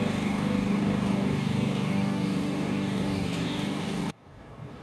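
Walk-behind gasoline lawn mower engine running steadily under load as it is pushed through grass. The sound cuts off abruptly near the end, leaving only quiet outdoor background.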